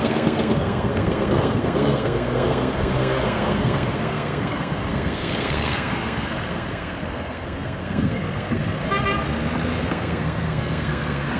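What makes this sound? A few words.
road traffic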